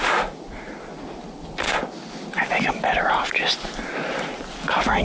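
A man whispering in short bursts, with one sharp click a little over one and a half seconds in.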